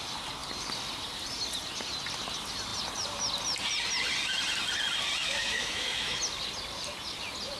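Songbirds chirping, with many short calls. About three and a half seconds in, a hissing rush of fishing line paying off a spinning reel during a feeder cast lasts a couple of seconds and is the loudest part.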